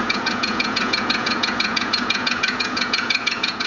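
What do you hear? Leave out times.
A few light clicks.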